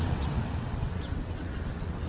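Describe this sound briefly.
Outdoor ambience: small birds chirping in scattered short calls over a steady low rumble.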